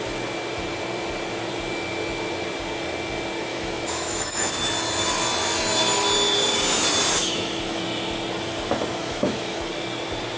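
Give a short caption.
Table saw starting up, with a shop vac running alongside it on an auto switch.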